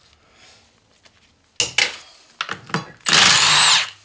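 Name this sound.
impact wrench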